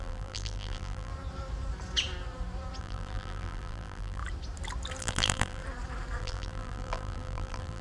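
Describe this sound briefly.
Eurasian jays splashing as they bathe in a shallow pool: a few short splashes.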